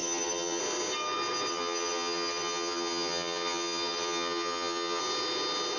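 Blue Elephant 2030 ATC CNC router spindle running at speed, its bit cutting into a wooden column that turns on the rotary axis. There is a steady high-pitched whine of several tones over a rasping cutting noise.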